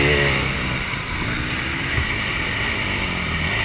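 Off-road dirt bike engines running at low revs on a forest trail; one engine revs up and drops back right at the start, then they run on quietly.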